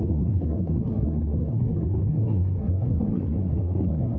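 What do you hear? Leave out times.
Steady low rumble of an Airbus A321's jet engines and rushing airflow, heard from inside the passenger cabin as the airliner climbs out after takeoff.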